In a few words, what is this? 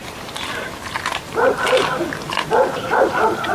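dog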